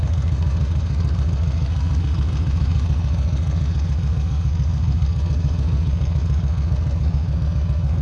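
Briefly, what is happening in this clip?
Yamaha Road Star 1600's V-twin engine started through a Danmoto Highwayman stainless 2-into-1 exhaust.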